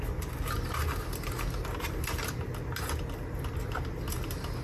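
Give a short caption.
Irregular light clicks and taps, unevenly spaced, with a few sharper ones standing out, over a faint steady low hum.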